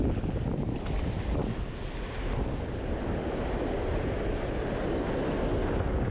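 Wind buffeting the camera microphone over surf washing across a flat reef shelf, a steady rushing noise with a low rumble that swells a little in the middle.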